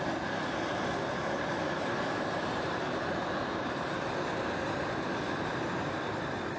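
High-pressure propane jet burner under a Bayou Classic seafood cooker running wide open, a loud steady rush, with the pot at a full boil. It gets a little quieter near the end as the regulator valve is turned down.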